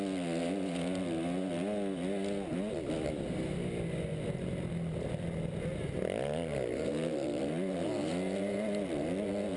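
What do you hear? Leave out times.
Motocross bike engine revving hard and dropping back over and over.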